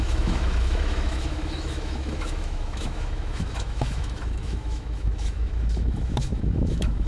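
Wind rumbling on the microphone, with two sharp knocks about three and a half and six seconds in as a large sheet of board is slid and handled on the trailer's floor.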